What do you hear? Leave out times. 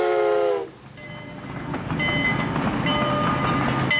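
Train whistle blowing five long multi-note blasts, each sliding up in pitch as it opens and down as it closes, with a couple of short toots between them.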